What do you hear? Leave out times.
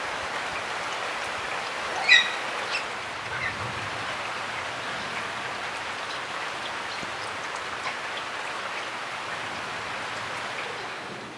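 Light rain falling steadily, an even hiss of drops.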